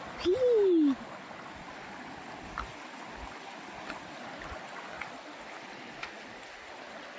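Shallow stream running over flat rock slabs, a steady rush of water. About half a second in, a person's voice gives one short loud call that rises and then falls in pitch, and a few faint taps follow.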